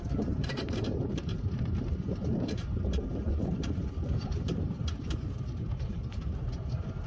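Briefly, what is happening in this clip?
Wind and road rumble from riding in a small open-sided electric car, with scattered clicks and rattles.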